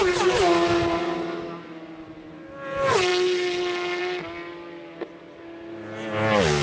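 Superbike racing motorcycles passing at full race speed in three waves: several bikes at the start, a single bike about three seconds in, and more bikes near the end. Each engine's high note drops sharply in pitch as it goes by.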